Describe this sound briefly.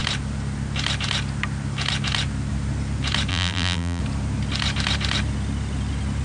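Distant ALn 772 diesel railcar running along the line, a steady low hum that slowly grows louder.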